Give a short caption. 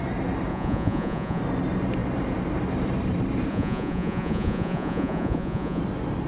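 Heavy diesel tractor-trailer trucks and highway traffic passing close by, with a low engine hum and tyre noise. The sound changes abruptly several times, as separate roadside clips are cut together.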